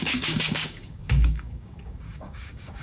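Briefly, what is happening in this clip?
Victorinox garden knife blade stroked back and forth on a 1000-grit whetstone, working up a burr along the edge.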